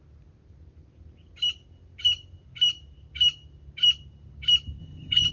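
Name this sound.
grey francolin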